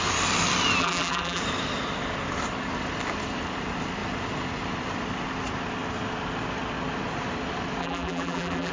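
Steady engine and road-traffic noise with a low, even hum. In the first second or so a vehicle's sound falls in pitch as it passes.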